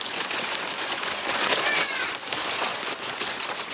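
Tissue paper crinkling and rustling as a gift is unwrapped by hand, with a short high call, rising then falling, about two seconds in.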